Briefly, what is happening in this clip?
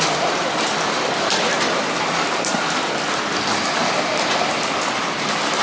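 Steady rain falling on roofs and surfaces, an even hiss with a few close drops ticking sharply now and then.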